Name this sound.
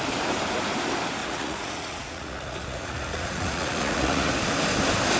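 wind and waves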